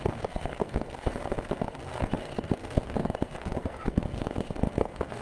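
Fireworks and firecrackers going off in a dense, unbroken barrage of rapid pops and bangs.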